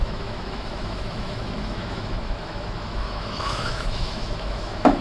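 Steady background noise with a low hum and no clear pitched source, and a short sharp sound near the end.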